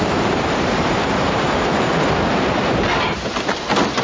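Rushing river rapids, a steady, loud wash of churning water that drops away about three and a quarter seconds in, with a few sharp knocks near the end.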